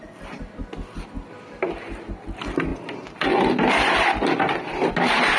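Plastering trowel scraping and rubbing wet gypsum plaster across a wall, harsh scraping strokes starting about halfway in and repeating three or four times.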